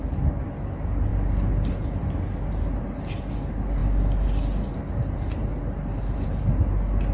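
Arugula (gergir) leaves and stems being picked over by hand in a plastic basin: scattered soft rustles and small snaps every second or so, over a steady low hum.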